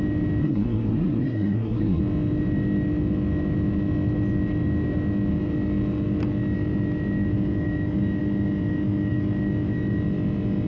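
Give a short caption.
Steady jet engine and airflow noise inside the cabin of a Boeing 747-400 climbing after takeoff, a loud even rumble with a low hum and a thin high whine running through it.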